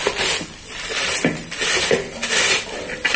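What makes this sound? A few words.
crushing food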